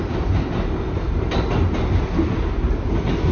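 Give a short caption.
Bombardier R62A subway car heard from inside while running on the rails: a steady, loud rumble of wheels and motors with scattered clicks over the rail joints.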